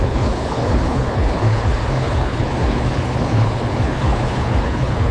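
Small Caribbean waves washing onto a sandy beach: a steady rush of surf, with wind buffeting the microphone and adding a gusting low rumble.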